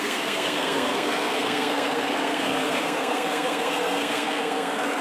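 A field of NASCAR Camping World Truck Series race trucks at full throttle taking the green flag, their V8 engines blending into one loud, steady roar of many engines at once.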